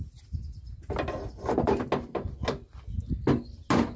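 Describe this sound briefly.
Dent work on a Volvo V70's front wing: scattered knocks and rumbling noise from metal being levered.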